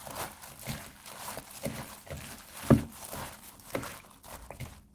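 Plastic-gloved hands tossing seasoned cucumber, onion and garlic chive salad in a bowl: crinkling of the disposable gloves and wet rustle of the dressed vegetables, with a few sharper clicks about three and four seconds in. It cuts off just before the end.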